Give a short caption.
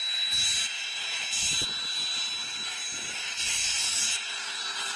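Small twin-turbofan business jet, a Beechcraft Premier I, taxiing at low power: a steady high whine over a constant rush of jet noise.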